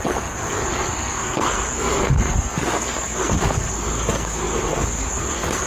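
Footsteps on a gravel path, irregular crunching steps, over a steady high-pitched insect chorus of crickets.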